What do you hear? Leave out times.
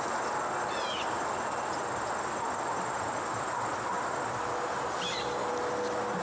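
Outdoor backyard ambience.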